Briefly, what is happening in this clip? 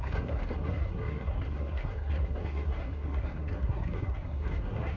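A spinning roller coaster car being hauled up the lift hill by its chain: a steady chain rattle with rapid ticking over a heavy low rumble.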